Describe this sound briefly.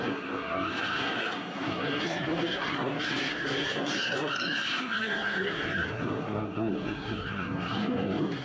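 Car tires screeching continuously as a car drifts, the squeal wavering in pitch, with the engine revving up and down beneath it.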